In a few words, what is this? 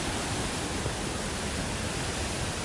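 river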